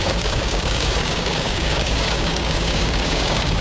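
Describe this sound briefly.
Heavy rain falling steadily on a car's roof and windshield, heard from inside the cabin, over a constant low rumble of the car moving on the wet road.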